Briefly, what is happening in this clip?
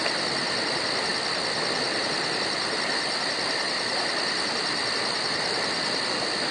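A steady chorus of insects trilling, with rapid even pulsing high up, over a continuous rush of creek water.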